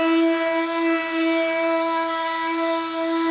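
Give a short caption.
Flex FX3411 cordless 5-inch random orbital sander with a 1500-grit disc, dry sanding a plexiglass window with a steady whine.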